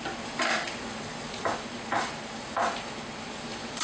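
Wooden spoon stirring flour-coated vegetables in a stainless steel skillet, the roux stage before broth goes in: five short scrapes and knocks against the pan, the last and loudest about four seconds in.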